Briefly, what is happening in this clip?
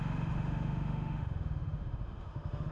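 Vehicle engine running.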